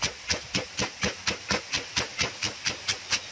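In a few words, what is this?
mortar and pestle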